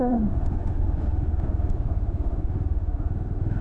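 Motorcycle engine running steadily under way, with road and wind noise, heard from the rider's seat.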